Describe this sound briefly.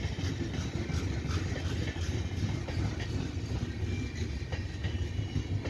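Passenger coaches of an Indian Railways express train rolling past close by.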